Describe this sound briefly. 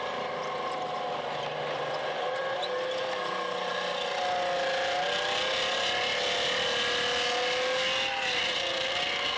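Tanks driving fast over rough ground: heavy engines running, their pitch rising and falling as they accelerate and ease off, over a clattering of tracks.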